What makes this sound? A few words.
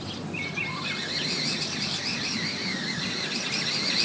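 bird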